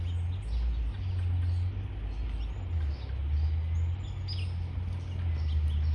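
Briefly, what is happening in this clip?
Scattered short, high bird chirps at the feeders over a loud, uneven low rumble of background noise.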